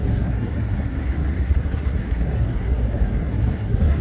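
Low, steady outdoor background rumble with no distinct events.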